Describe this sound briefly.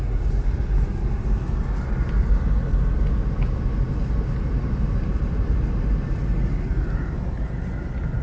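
Car heard from inside the cabin on a dirt forest road: a steady low rumble of engine and tyres.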